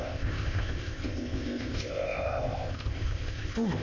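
Mountain bike running down a dirt downhill trail: wind buffeting the microphone and tyres rolling and rattling over dirt and rocks, a steady loud rumble, with a few brief pitched sounds about halfway through and near the end.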